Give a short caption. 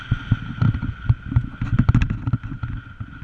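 Car driving on a rough, potholed gravel road.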